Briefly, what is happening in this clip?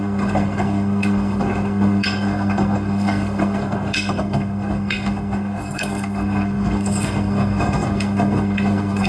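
Front-loading washing machine in its rinse cycle.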